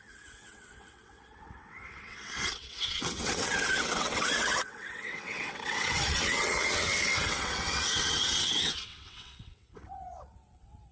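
Large-scale electric RC off-road car driving fast on a sandy dirt track, its motor whining and rising in pitch as it comes on, then loud from about two to nine seconds in as it passes close, with its tyres churning sand and dirt.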